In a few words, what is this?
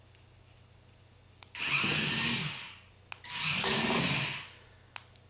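electric motor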